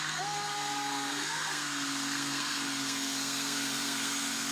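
Pulling tractor's engine running loud and steady, with a thin high whine over a hiss.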